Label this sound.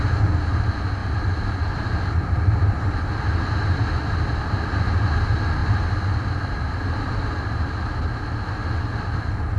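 motorcycle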